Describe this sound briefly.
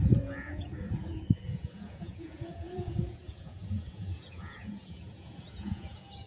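Small birds chirping and twittering in the background, many short high calls scattered throughout, over outdoor ambience.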